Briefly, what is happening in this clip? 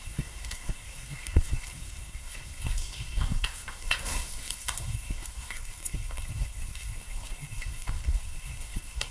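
Wooden spatula knocking and scraping in a wok of hot oil where two dried red chillies are frying.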